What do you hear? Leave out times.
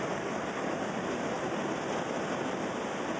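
Running puffed-snack extrusion production line: a steady, even rushing hiss of machinery noise with no clear rhythm or tone.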